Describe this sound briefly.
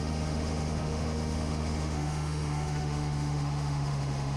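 Motorized bicycle's small kit engine running steadily.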